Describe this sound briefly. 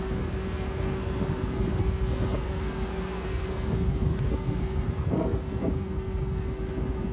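Wind buffeting the microphone on the open deck of a boat at sea, over the steady drone of the vessel's engine with one constant hum, in gusts that flare up now and then.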